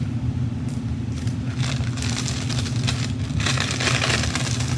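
Crinkling plastic: the clear protective film on a diamond-painting canvas being handled and peeled back from the sticky surface. It starts about two seconds in and is loudest near the end.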